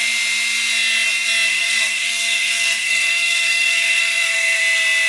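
Jigsaw mounted upside down under a table, running with a steady high-pitched motor whine while a wooden router base is fed into the blade to cut away a small section of the base.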